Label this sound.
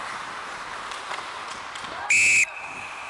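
whistle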